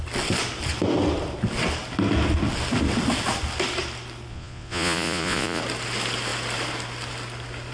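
A plastic bag rustles and crinkles, with knocks, as a bag of bitumen-coated stone pothole-repair mix is lifted out of a plastic bucket. From about five seconds in there is a steady rushing hiss as the loose stone mix pours out of the bag into a wooden box; the mix is flowing freely because it has been stored warm.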